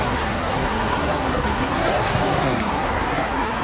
Chelsea, New York, NY, USA - Chelsea Market Crossroad
Saturday afternoon under the high line
at a cross road with tourists surrounding